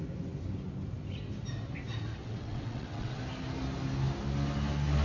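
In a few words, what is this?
vehicle engine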